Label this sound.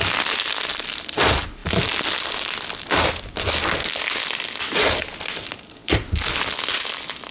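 slime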